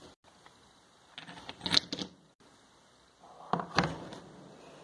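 Stones being set down by hand on wood-shaving bedding: two short bursts of knocks and rustling, about two seconds in and again about four seconds in.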